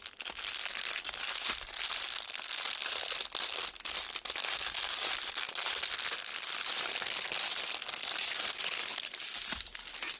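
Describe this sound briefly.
Clear plastic wrap crinkling and crackling continuously as it is pulled off a rolled diamond-painting kit and its bags of drills by hand.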